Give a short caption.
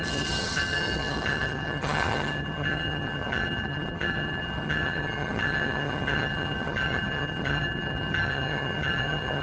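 Locomotive warning bell ringing over and over at a steady pace on a driverless iron-ore locomotive, the warning that it is about to move off on its own.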